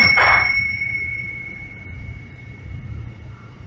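Elevator chime: a bright ding struck twice in quick succession, its single tone ringing on and fading away over about four seconds.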